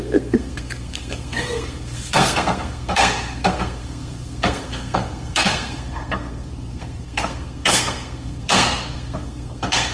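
A cooking utensil knocking and clinking against a pan on the stovetop: about ten separate strikes at irregular intervals, each with a short ringing tail.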